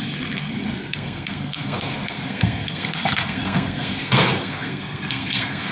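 A run of light, evenly spaced clicks, about three a second, then a single louder knock about three and a half seconds in, over a low steady hum.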